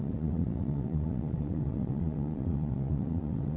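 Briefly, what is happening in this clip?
Steady drone of a Boeing 767's jet engines heard from inside the passenger cabin.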